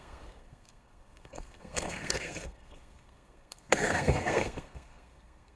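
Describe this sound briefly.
A cardboard shipping box being opened by hand: several short rasping bursts of packing tape and cardboard scraping.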